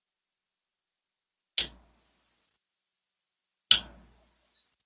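Two sharp taps about two seconds apart, each dying away within half a second, from a diamond-painting drill pen and tray at work on the canvas.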